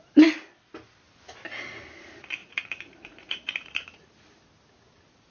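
A small glass nail-polish bottle being handled, with a quick run of light clicks and clinks from glass and cap about one and a half to three and a half seconds in. Before that, about half a second in, comes one short loud thump.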